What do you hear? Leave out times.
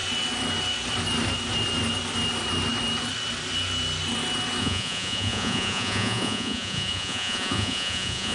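DeWalt cordless drill spinning a wire cup brush inside a lawnmower carburettor's float bowl, scouring out dirt.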